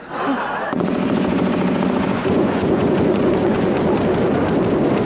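A gasp, then from about a second in a long, continuous volley of rapid machine-gun fire, shot after shot with no break.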